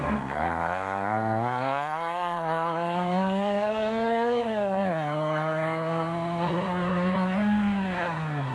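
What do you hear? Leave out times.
Rally car engines revving hard as the cars come through one after another, the pitch climbing through each gear and dropping sharply at each change or lift, several times over.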